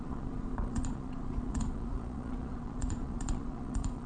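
Computer mouse button clicked again and again, several sharp short clicks, some in quick pairs, over a faint steady low hum.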